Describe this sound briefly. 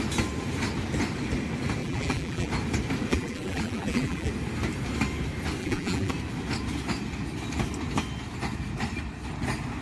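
Freight train of mining hopper wagons rolling past: steady rumble of steel wheels on rail with a continual clickety-clack over the rail joints.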